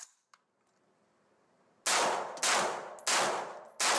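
Four loud gunshots from a rifle, starting about two seconds in and spaced a little over half a second apart, each ringing out with a metallic tail. A couple of faint clicks come before them.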